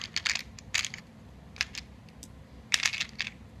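Small acrylic ear plugs clicking against one another and against a hard plastic compartment box as they are picked out by hand, in scattered clusters of light clicks.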